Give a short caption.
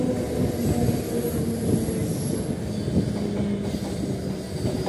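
Mumbai suburban electric local train running, heard from its open doorway.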